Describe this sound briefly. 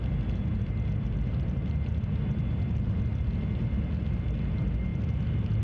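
Tohoku Shinkansen train running at speed: a steady low rumble with a faint, steady high whine over it.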